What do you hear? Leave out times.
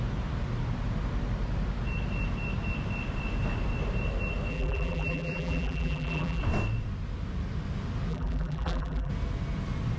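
Door-closing warning of a monorail train.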